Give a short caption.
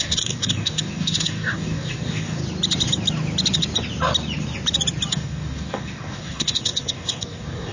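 Pelatuk beras, a small woodpecker, calling: quick runs of short, high chips and rattles.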